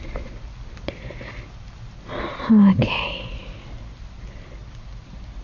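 A woman's soft, breathy whispered vocal sound about halfway through, with a few faint small clicks before it.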